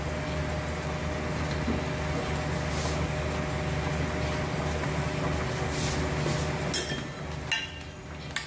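Steady low rumble of gas hob burners under a pan of simmering cream sauce. Near the end come a few sharp clinks of a spoon against the stainless pan as the sauce is stirred.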